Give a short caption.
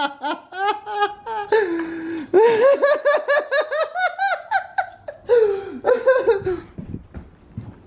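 A person laughing hard: a long run of short, rapid 'ha' bursts that rise and fall in pitch.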